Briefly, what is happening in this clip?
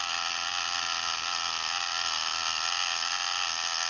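Homemade scroll saw driven by a 12 V DC 775 motor running steadily, its fine blade reciprocating as it cuts a curve through thin plywood, a fast, even buzzing whine.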